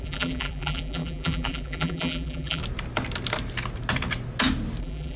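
Typing on a computer keyboard: an irregular run of key clicks, with one louder click about four and a half seconds in.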